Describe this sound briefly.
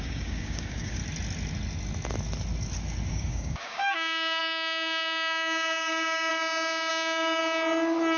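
Train horn blowing.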